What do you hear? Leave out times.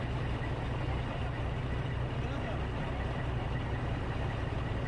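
A truck engine idling steadily close by.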